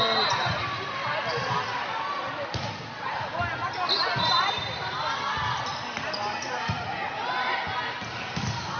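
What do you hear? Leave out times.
Indoor volleyball play: the ball being struck and hitting the floor, short high squeaks of sneakers on the court, and a steady background of voices from players and spectators.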